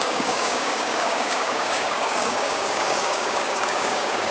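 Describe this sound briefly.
Small Southern Appalachian mountain creek running, a steady, even rush of water.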